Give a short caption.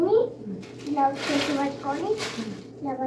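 A young child and a woman talking.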